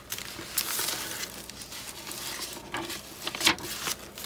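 Paper pages of a handmade junk journal being turned by hand: soft, irregular paper rustling with a few sharper flicks of the pages.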